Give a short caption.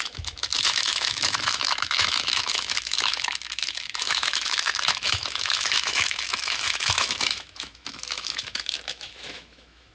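A trading-card hanger pack's wrapper being crinkled and torn open by hand.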